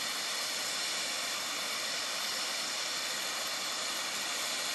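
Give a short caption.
Air ambulance helicopter's turbine running steadily on the helipad with the main rotor turning: a steady high-pitched turbine whine that holds at one level.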